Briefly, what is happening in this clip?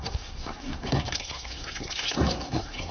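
Sludgy brown engine coolant running out in a thin, steady stream from the bus's opened coolant tank as the system is drained, with a few small clicks.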